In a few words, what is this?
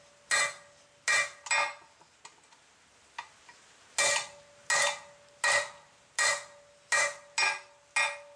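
anvil hammering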